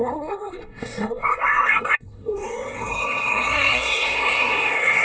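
A cat mewing in short, wavering cries. After a sudden cut about one and a half seconds in, a black-and-white cat gives one long, steady yowl.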